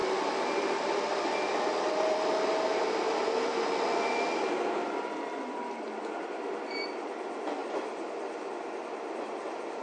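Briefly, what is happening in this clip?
Kanto Railway Kiha 5000 series diesel railcar pulling away and gathering speed: the engine note climbs in two long rising sweeps over the running noise.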